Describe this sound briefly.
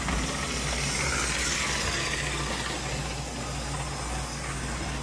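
Life-Like model Santa Fe diesel locomotive running laps around a small oval of track.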